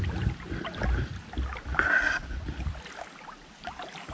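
Gusting wind buffeting the camera microphone, with small scuffs and clicks and a brief brighter rasp about two seconds in.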